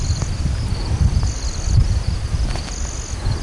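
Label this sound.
insect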